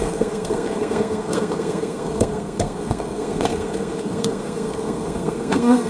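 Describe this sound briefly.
Honeybees buzzing at the hive, a steady wavering hum. Scattered sharp knocks or taps sound over it.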